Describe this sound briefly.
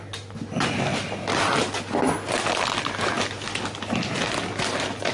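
Plastic bag of dried mushrooms crinkling and rustling as it is handled over a tray of meat.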